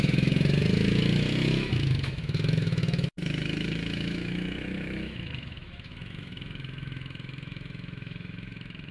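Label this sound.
vehicle engine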